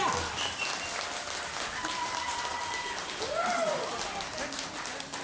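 Audience applauding, with scattered whoops and cheers, right after a big band cuts off its final chord. The clapping thins out as it goes on.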